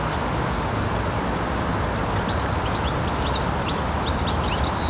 Poznan, Strzeszyn district, Strzeszynskie lake - at the pier
ambience at the pier at Strzeszynskie Lake. gentle swish of the nearby rushes. some strange clicking sounds coming from the rushes as well. ambulance on an nearby road where there is rather heavy traffic normally. racing train sounds are also common in this place as one of the main train tracks leading out of Poznan towards western north is on the other side of the lake. planes taking of as the Poznan airport is also not far away. pages of a book turned by the wind. (sony d50)
Poznań-Jeżyce, Poland, 7 June, 10:04